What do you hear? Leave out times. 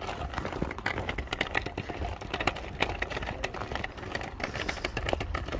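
Measuring wheel rolling over loose gravel, with footsteps crunching on the gravel: a dense, irregular run of crunches and clicks.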